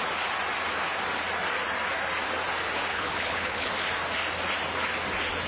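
Audience applauding: dense, steady clapping, with a faint low hum underneath.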